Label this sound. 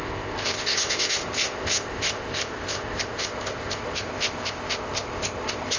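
nail buffer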